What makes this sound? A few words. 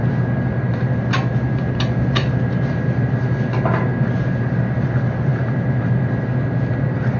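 machine hum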